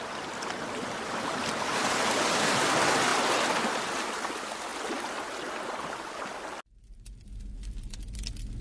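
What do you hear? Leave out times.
A run of nature-sound samples from a white-noise sound machine.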